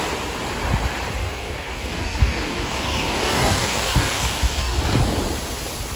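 Small waves breaking and washing up over a sandy beach, with wind buffeting the microphone in irregular low gusts.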